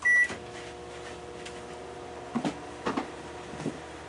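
Microwave oven beeps once as its start button is pressed, then starts running with a steady hum while heating. A few light knocks come in the second half.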